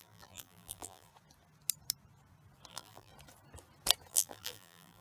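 Handling noise while a freshly caught largemouth bass is held up close: a scatter of irregular sharp clicks and knocks, the loudest about four seconds in, over a low steady hum.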